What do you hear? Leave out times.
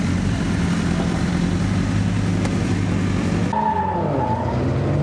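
Drag-racing motorcycle engines.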